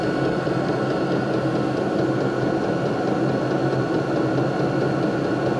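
Vevor 12 V 8 kW diesel air heater running steadily once fully lit. Its combustion blower and burner make an even hum, with a thin steady whine on top.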